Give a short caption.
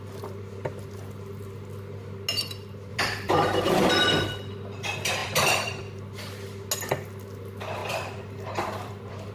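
Metal spoon scraping and clinking against a glass mixing bowl and a ceramic serving bowl as tuna salad is scooped out, in irregular clinks and scrapes.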